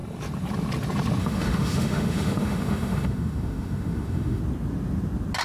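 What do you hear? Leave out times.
A pot of soup boiling over a small wood-burning box stove, with the fire crackling and popping.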